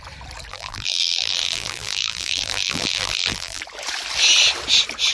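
Water sloshing and splashing around a person wading through waist-deep water, a quick run of splashes starting about half a second in and another near the end, over a low rumble.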